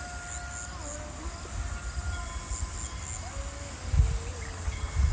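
Rural field ambience: a steady high insect chirring with short repeated chirps, and scattered thin bird whistles and calls. From about halfway in, low irregular buffeting on the phone's microphone breaks in.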